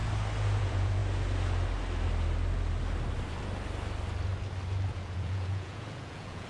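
Rough dam tailwater rushing and churning around a small aluminium boat, with a heavy steady low rumble under it; the rumble eases off about five and a half seconds in and the sound fades near the end.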